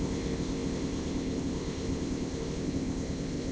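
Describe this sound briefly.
Motorcycle engine idling steadily at an even pitch.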